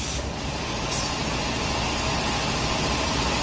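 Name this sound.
cutting saw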